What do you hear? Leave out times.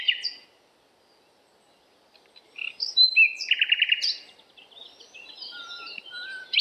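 A songbird singing.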